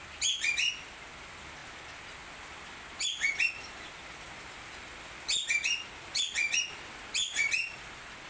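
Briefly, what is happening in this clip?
Aviary birds calling in sharp chirps, grouped in quick runs of two or three notes that each drop in pitch, about ten runs with pauses between, over a steady rain-like hiss.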